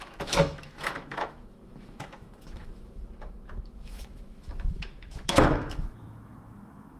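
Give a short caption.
A wooden door being opened.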